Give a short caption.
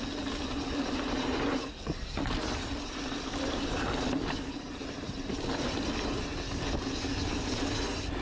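Mountain bike rolling fast down a dirt singletrack, its knobby tyres giving a steady hum over a rough rumble, with rattles and knocks from the bike as it hits bumps.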